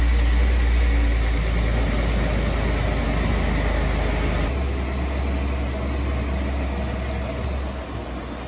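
Ford F-150 pickup's engine running steadily with a low rumble, growing fainter over the last couple of seconds as the truck moves away.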